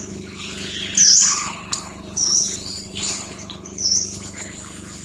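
A few short, high-pitched chirping calls over a steady low hum. The first chirp, about a second in, is the loudest and swoops downward; three shorter ones follow at about one-second intervals.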